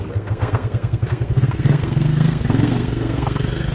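Toyota Coaster minibus engine idling, a steady low throb that grows louder over the first two seconds, with faint voices around it.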